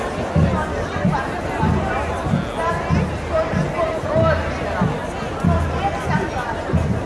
Praça do Papa, Belo Horizonte - Demonstration in Brazil to preserve the Amazonian forest
In Belo Horizonte at "Praza do Papa" on last Sunday, people doing a demonstration to preserve the forest. Voices of the crowd, somebody talking on microphone and some drums on the left.
Recorded with an ORTF setup Schoeps CCM4x2
On a MixPre6 Sound Devices
Sound Ref: BR-190825-02
GPS: -19.955654, -43.914702
25 August 2019, 11:30